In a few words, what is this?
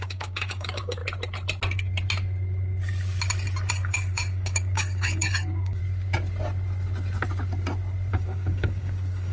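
fork and spatula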